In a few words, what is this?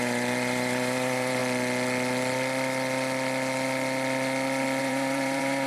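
fire pump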